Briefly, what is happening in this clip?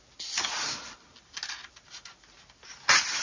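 Paper pages of a small notebook insert being turned by hand: a few soft rustles and flicks.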